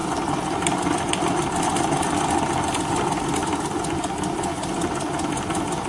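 Small single-cylinder oscillating (wobbler) model steam engine running steadily on live steam, a rapid, even clatter of ticks.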